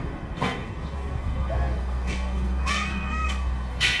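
Excavator engine running with a steady low rumble, under street voices and a short high call that rises and falls near the end.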